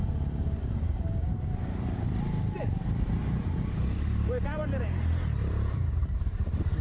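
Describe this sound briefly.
A motorcycle engine running steadily, its pitch drifting up and down, over a heavy low rumble.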